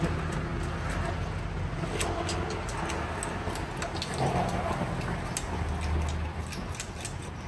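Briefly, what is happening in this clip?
Pliers and steel parts clinking and scraping in a truck's rear wheel hub as a splined gear shaft is pulled out, over a steady low hum.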